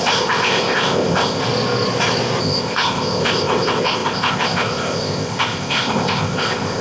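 Steady high-pitched insect drone with a low background hum, broken by many short, irregular clicks.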